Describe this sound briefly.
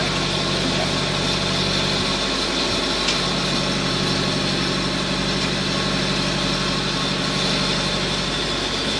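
Four-wheel drive and caravan engine running steadily at low speed.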